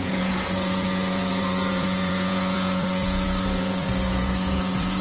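CNC foam cutting machine with a pneumatic oscillating knife running, a steady hum with several held tones.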